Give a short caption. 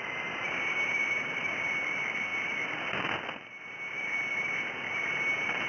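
Shortwave receiver audio of the Bangkok HSW64 weather-fax (radiofax) broadcast on 7395 kHz: steady band hiss under a fax tone. The tone holds at a lower pitch.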